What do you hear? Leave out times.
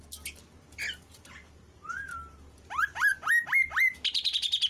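Caged kasu-kasu songbird singing.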